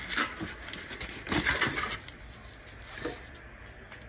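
Handling noise from paper-wrapped soap bars and a cardboard box being moved: a few short rustles and knocks, the loudest a cluster about one and a half to two seconds in.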